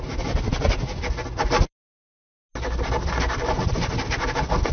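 Marker pen scratching across a whiteboard in two stretches, broken by a sudden cut to dead silence of under a second about two seconds in.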